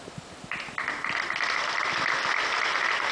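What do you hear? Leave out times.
Crowd applauding.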